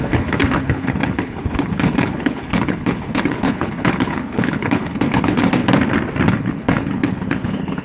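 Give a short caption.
Aerial fireworks display: a rapid, continuous series of shell bursts, bangs and crackles.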